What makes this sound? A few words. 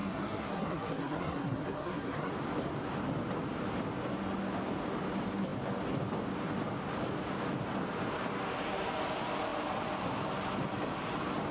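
subway train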